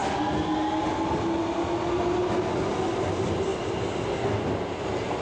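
Osaka Municipal Subway 25 series train pulling away from the platform: a traction-motor whine rises slowly in pitch over the rumble of the wheels on the rails as it accelerates. The sound eases off near the end as the last car passes.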